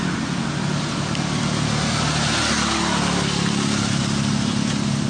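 A motor vehicle engine running with a steady hum, swelling to its loudest about two and a half seconds in and then easing off, as a vehicle passes by.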